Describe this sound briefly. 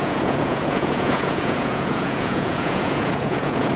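Wind rushing over the action camera's microphone on a moving motorbike, with the bike's engine running as a steady low hum underneath.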